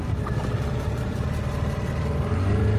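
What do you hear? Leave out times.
Small outboard motor running and speeding up as the boat gets under way.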